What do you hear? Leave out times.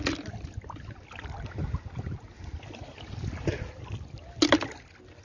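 Sea water sloshing and lapping around people wading chest-deep, with wind rumbling on the microphone.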